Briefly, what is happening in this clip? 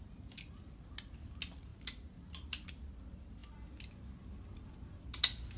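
Stainless-steel butterfly knife being flipped open and closed, its handles and blade clacking together in a string of sharp metallic clicks, about a dozen in all.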